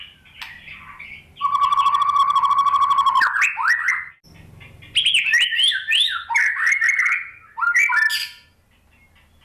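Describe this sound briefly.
White-rumped shama (murai batu) singing loud phrases of clear, sliding whistled notes.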